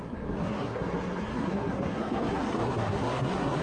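Small sea waves washing on the shore, with some wind, swelling louder from about a second in and easing slightly near the end.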